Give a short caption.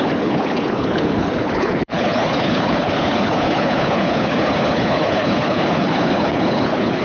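Steady rush of fast-flowing tidal water at a river mouth.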